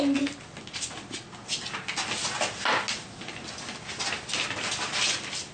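Puppies moving about and playing on plastic puppy pads in a pen: scattered light rustles and clicks, with one sharper sound about two and a half seconds in. A child's voice trails off at the very start.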